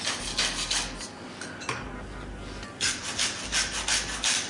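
Hand-twisted salt and pepper mill grinding seasoning over a bowl: a series of short grinding strokes, with a brief pause about two seconds in before the strokes resume.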